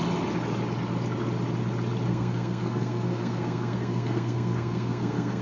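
Reef aquarium running: water steadily trickling and splashing, with a steady low hum from its pumps underneath.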